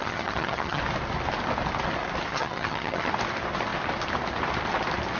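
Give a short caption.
Steady rain pattering on a surface, a dense hiss flecked with individual drop ticks.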